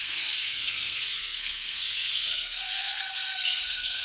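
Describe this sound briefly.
A colony of budgerigars chattering and chirping continuously, a dense mass of many overlapping high calls.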